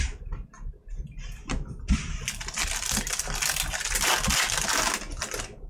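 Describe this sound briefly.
Foil trading-card pack crinkling as it is torn open by hand and the cards are slid out, with short papery swishes of cards being handled before it.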